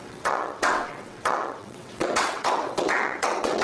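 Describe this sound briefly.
A small group slow-clapping.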